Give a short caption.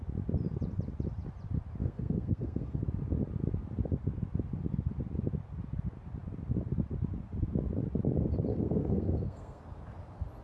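Wind gusting across the microphone and through the trees, a rough low rumble that swells and eases, with a few faint bird chirps.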